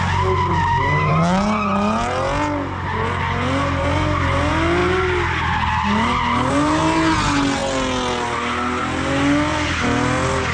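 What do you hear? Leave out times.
Car tires screeching through a sideshow spin, the squeal wavering up and down in pitch over the steady drone of a revving engine.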